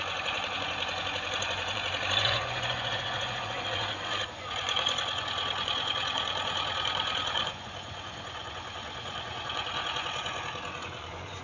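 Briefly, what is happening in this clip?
Tractor diesel engines working hard under load as a loaded sugar cane trolley is pushed and pulled out.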